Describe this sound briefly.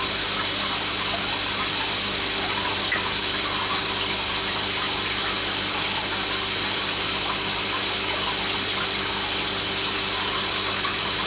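Aquarium filter running: a steady, unchanging watery hiss over a low electric hum.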